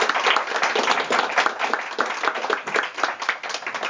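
Small audience applauding with dense hand-clapping that thins out and fades toward the end.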